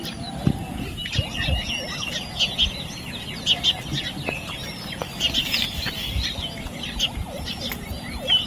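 Birds chirping: many short, high chirps and squeaks overlapping continuously, with a few soft low knocks.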